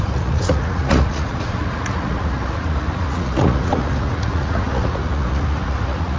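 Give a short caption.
Car doors of a 2007 Honda Accord being worked over a steady low outdoor rumble.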